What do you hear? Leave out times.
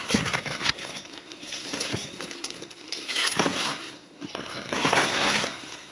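Black plastic wrap and packing tape being ripped and crumpled off a cardboard shipping box, in irregular bursts of tearing and crinkling.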